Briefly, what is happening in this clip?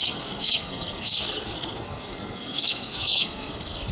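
A small bird chirping over and over.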